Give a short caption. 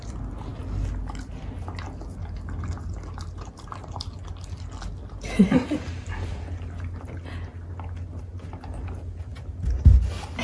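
Akita dogs chewing and licking up pieces of roasted sweet potato: a run of small wet clicks and crunches.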